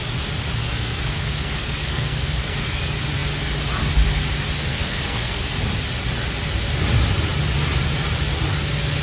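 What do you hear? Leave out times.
Ryko Radius HT touchless car wash spraying high-pressure water over a vehicle: a steady hiss of spray over a low hum.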